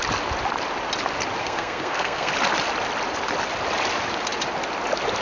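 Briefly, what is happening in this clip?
Shallow, stony river flowing: a steady rush of water over stones, with a few faint clicks and small splashes.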